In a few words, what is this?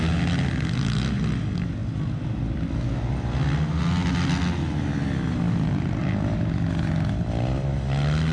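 motorcycle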